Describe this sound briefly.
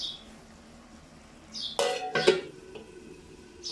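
Wooden spatula giving a few short scrapes in a metal wok of frying bitter gourd and potato.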